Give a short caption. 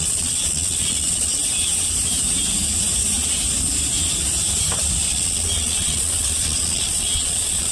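Summer forest ambience: a steady high-pitched insect drone over a continuous low rumble.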